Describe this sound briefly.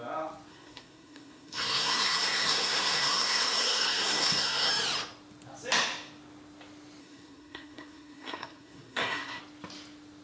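Cordless drill driving a screw through a wooden rubbing strake.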